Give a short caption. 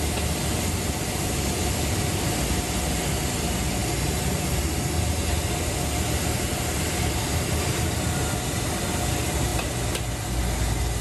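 Gas wok burner roaring steadily under a wok, with eggs frying in oil and a steel ladle scraping and knocking against the wok.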